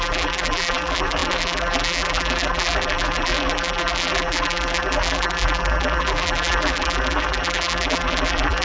Heaton Park, Ouseburn Rd, Newcastle upon Tyne, UK - Beech Trees in Heaton Park
Walking Festival of Sound
13 October 2019
Beech Trees, rain. Walking underneath trees. Inside a hollow tree. aeroplane overhead.
North East England, England, United Kingdom